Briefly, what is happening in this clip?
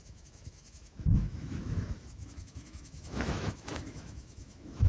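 Close rubbing and rustling on a shaggy rug, with three dull thumps.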